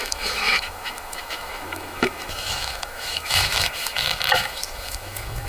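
Light scraping and handling sounds, with one sharp, ringing clink of hard objects about four and a half seconds in.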